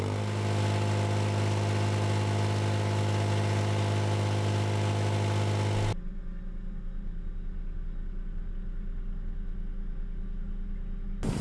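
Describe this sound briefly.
Compact crawler spider crane's engine running steadily. Its pitch and tone change abruptly several times.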